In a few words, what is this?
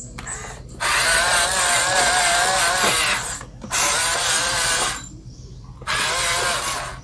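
RC truck motor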